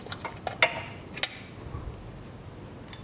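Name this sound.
bolts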